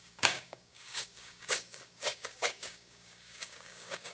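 Kitchen sponge wet with homemade dish detergent being squeezed and worked into a lather, a series of short crackly squishes, with one louder knock about half a second in.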